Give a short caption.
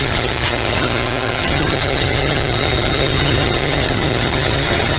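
Motorcycle engine running on the move, with wind and road noise.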